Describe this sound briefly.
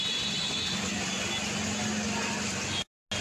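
Steady outdoor background noise with a faint low hum.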